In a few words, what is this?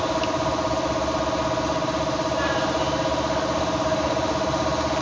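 engine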